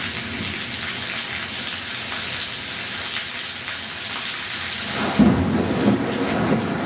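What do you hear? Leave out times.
Thunderstorm with heavy rain pouring steadily and rolling thunder.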